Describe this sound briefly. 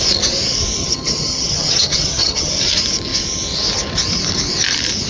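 Aerosol spray-paint can hissing steadily as paint is sprayed in sweeping strokes.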